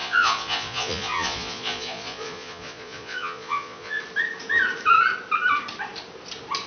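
Shih Tzu puppies, about four and a half weeks old, giving short high whimpers and squeaks, most of them about halfway through, among scattered light clicks and taps.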